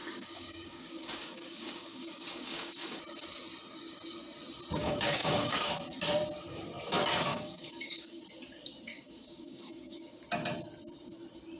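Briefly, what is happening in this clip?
Hot deep-frying oil in a steel stockpot sizzling steadily as fries are lifted out with a wire spider strainer.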